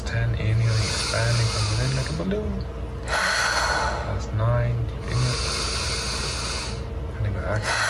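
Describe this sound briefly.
Deep rhythmic breathing through the mouth during a breathwork round.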